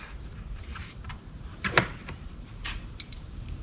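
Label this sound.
ratchet wrench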